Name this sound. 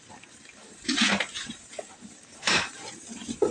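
knocks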